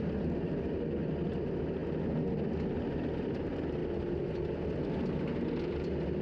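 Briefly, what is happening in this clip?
Takeuchi TL250 compact track loader's diesel engine running steadily under load while its hydraulic brush cutter mows wet grass and brush, heard from the operator's seat.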